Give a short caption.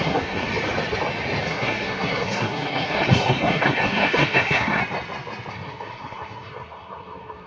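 Passenger train coaches rolling past at close range, wheels clattering over rail joints over a dense rolling rumble.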